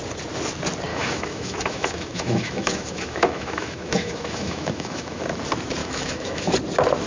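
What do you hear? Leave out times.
Scattered light clicks and taps of a hose being handled and pushed into its brackets by hand.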